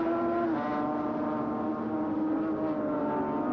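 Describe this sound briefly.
Racing motorcycle engines running hard at high revs, with several engine notes overlapping. The pitch shifts up and down a few times as the bikes work through the corner.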